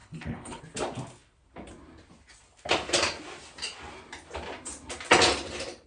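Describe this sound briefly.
Irregular clicks, knocks and rustles of hands handling small metal shower-fixture parts and a screwdriver, with short quiet gaps between them.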